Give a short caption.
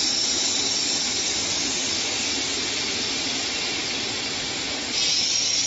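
Insects singing.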